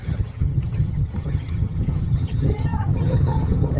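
Wind buffeting the microphone: a gusty low rumble, with a faint voice briefly heard about three seconds in.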